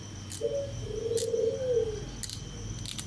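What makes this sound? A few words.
dove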